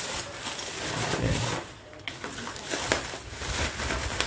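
Plastic bubble wrap crinkling and rustling as it is handled and pulled open, with a brief lull about two seconds in.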